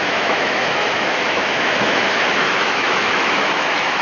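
Muddy floodwater rushing fast across a paved floor, a loud steady wash of churning water.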